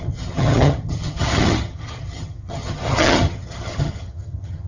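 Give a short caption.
Objects being shifted and scraped across a shop floor by hand: a few separate rubbing and scraping strokes.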